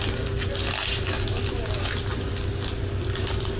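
Hands opening a foil trading-card pack: the wrapper crinkles and tears in short, irregular rustles, with a louder crackle about half a second in.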